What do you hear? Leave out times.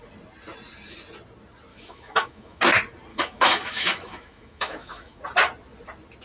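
Irregular knocks and clatters of hard objects being handled and set down, several in a row.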